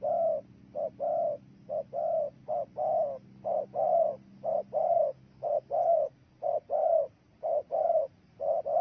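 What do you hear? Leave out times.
Spotted dove cooing.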